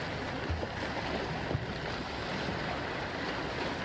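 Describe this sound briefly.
Steady noise of wind and sea waves, with wind blowing on the microphone.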